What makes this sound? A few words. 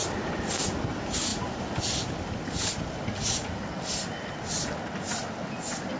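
steam locomotive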